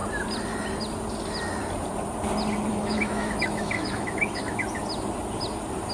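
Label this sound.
bulbul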